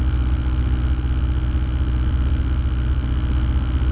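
Cabin drone of a Cessna 172M's four-cylinder Lycoming engine and propeller in flight, a steady low hum with a hiss of airflow above it, the engine throttled back on final approach.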